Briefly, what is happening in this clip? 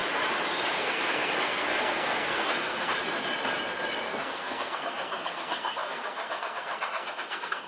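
Steam-hauled train running past close by.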